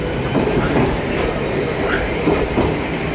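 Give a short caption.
Interior running sound of an Ichibata Electric Railway 2100-series electric train on the move: wheels clicking over rail joints under a steady rumble.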